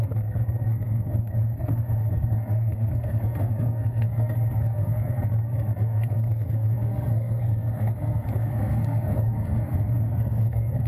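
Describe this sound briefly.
Loud, steady low drone and road rumble from riding a bicycle on wet city streets, picked up through a handlebar-mounted GoPro Hero 2's waterproof housing.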